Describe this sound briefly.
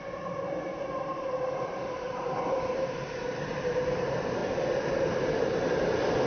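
Oslo Metro MX3000 train pulling into the station and slowing to a stop, growing louder as it approaches.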